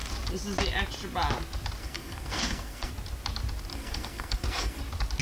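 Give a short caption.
Gloved hands opening and handling a cardboard 2014 Select Football trading-card box and its packs: irregular clicks, taps and rustles of cardboard and wrapper, with a few sharper thumps.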